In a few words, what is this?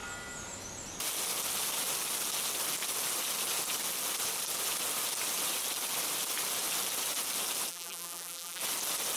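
rain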